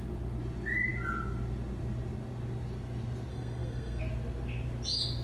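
A steady low hum with a few short, high chirps: two falling chirps about a second in, and a quick cluster of higher chirps near the end.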